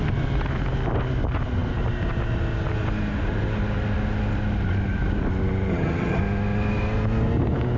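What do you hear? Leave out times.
Kawasaki ZX-10R's inline-four engine through an Austin Racing aftermarket exhaust, pulling up through the revs several times with the pitch climbing on each pull and easing off in between.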